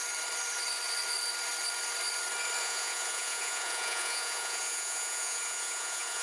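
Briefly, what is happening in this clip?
Bandsaw running and cutting through a wooden plane blank: a steady machine sound with a constant whine.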